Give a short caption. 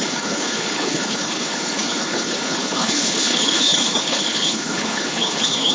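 Steady running noise of a train rolling along the track, wheels on rails.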